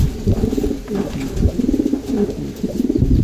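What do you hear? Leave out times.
Racing homer pigeons cooing over and over, a string of low rolling coos.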